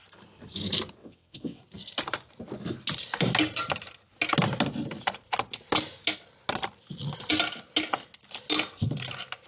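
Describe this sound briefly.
Metal hand tools clicking and clinking irregularly, with short knocks, as the starter's 14 mm mounting bolts are worked loose on a Toyota 4.7 V8.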